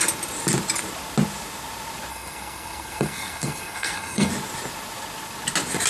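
Light clicks and taps of crocodile clips and thin component leads being handled and clipped onto a small converter board, about ten separate ticks spread out with pauses between them.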